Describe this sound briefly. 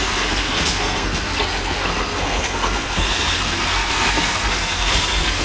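Freight train of covered goods wagons rolling past: a steady rumble of steel wheels on rail.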